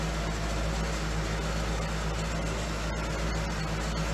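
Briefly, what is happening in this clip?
Ursus tractor's diesel engine running steadily under load as it tows a loaded lime trailer across a field.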